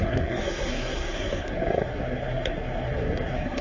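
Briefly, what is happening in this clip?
Underwater ambience recorded by a diver's camera: a steady muffled rumble.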